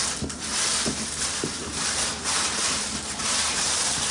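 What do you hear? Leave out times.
Soft, wet eating sounds: fingers mixing rice with mutton-and-potato curry on a plate, and chewing a mouthful by hand.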